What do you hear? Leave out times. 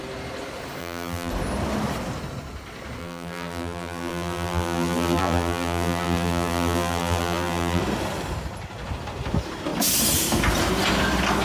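Front-loader garbage truck with its diesel engine running as it pulls up, with clanks and knocks. Later the engine holds a steady hum while the hydraulic forks lift the container over the cab.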